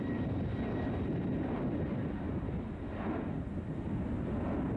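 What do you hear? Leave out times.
Boeing 767-300ER twin-engine jet airliner climbing out at takeoff thrust: a loud, steady jet rumble with crackle and a faint whine that sags slightly in pitch.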